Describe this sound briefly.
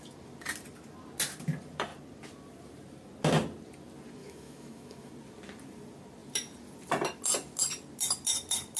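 Eggs being cracked on a glass mixing bowl.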